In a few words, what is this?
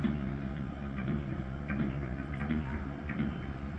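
ticking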